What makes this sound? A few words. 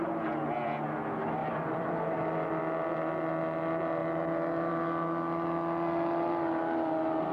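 hydroplane engine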